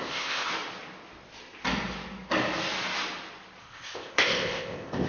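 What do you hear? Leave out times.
Steel putty knife scraping gypsum filler into a plasterboard seam.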